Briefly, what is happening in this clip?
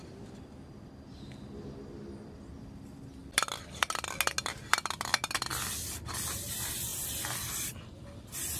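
Aerosol spray-paint can hissing in long bursts with brief breaks as it paints a truck's steel wheel rim.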